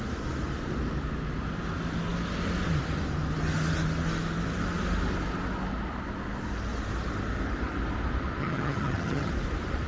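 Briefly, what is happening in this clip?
Road traffic noise: a steady rumble of cars driving by, with engine hums drifting slightly in pitch.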